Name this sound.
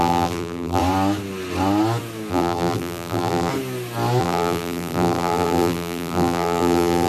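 brush cutter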